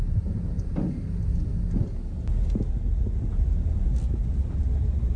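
Low, steady rumble of a car rolling slowly at low speed, heard from inside the cabin, with a few short knocks along the way.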